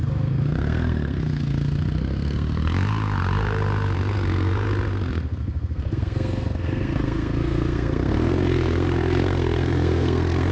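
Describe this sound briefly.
2023 Honda CRF250RX dirt bike's single-cylinder four-stroke engine running under load on a hill climb, its pitch rising and falling repeatedly as the throttle is worked.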